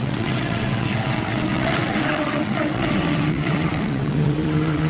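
Boat motor running, its pitch wavering up and down, over splashing water and wind.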